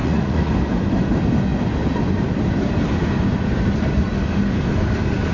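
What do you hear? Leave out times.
Freight cars of a passing train rolling over a grade crossing: a steady, loud rumble and clatter of wheels on rail.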